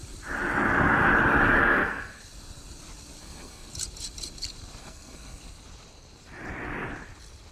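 Hand rake scraping leaves and debris across a metal storm drain grate in shallow running water: one long scrape about half a second in, a shorter one near the end, and a few light clicks between them.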